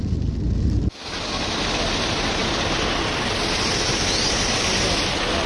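Low road rumble inside a moving car, then a sudden switch about a second in to the steady hiss of rain falling on a wet street.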